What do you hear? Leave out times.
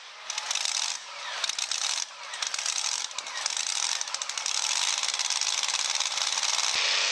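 Super modified two-wheel-drive pulling-truck engines, exposed supercharged V8s, revving hard.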